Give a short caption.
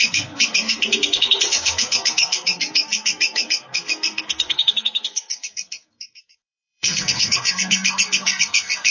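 Lovebird singing its long 'ngekek' chatter: a rapid run of high, sharp repeated notes.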